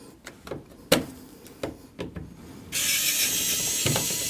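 A screw being backed out of an electrical outlet cover plate with a screwdriver. First come scattered light clicks and taps, then about three seconds in a steady, fast ratcheting run of under two seconds that stops abruptly with a click.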